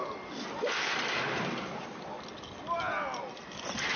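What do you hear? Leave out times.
A rope jumper's wordless yells during the fall and swing on the rope: short cries early.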